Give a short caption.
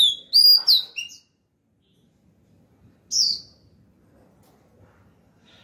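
Female oriental magpie-robin singing to call a male.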